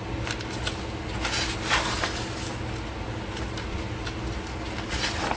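Coloring book pages being turned by hand: faint paper rustles and swishes, a little louder about two seconds in and again near the end, over a low steady hum.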